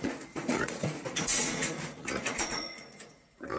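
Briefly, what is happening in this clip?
Pigs squealing loudly and harshly while being caught and handled, with knocks and clatter mixed in.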